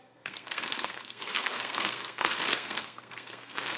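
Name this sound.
plastic bag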